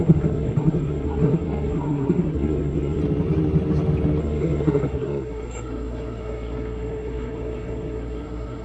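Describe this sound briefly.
Kawasaki Ninja sport bike's engine running at low road speed.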